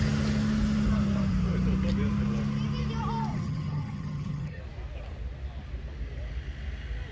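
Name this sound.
car engine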